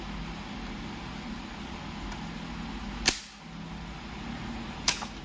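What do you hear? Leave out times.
Sharp clicks, six of them at irregular intervals, over a steady background hum, as multimeter probes are set against the terminals of an opened moulded case circuit breaker during a continuity check.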